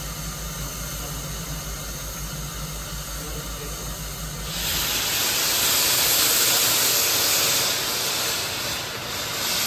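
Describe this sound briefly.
Steam locomotive venting steam.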